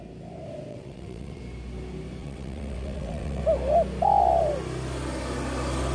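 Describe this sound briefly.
Spotted doves cooing.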